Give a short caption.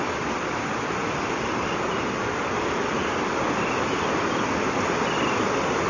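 Steady wash of surf on a beach, an even rushing noise with no breaks.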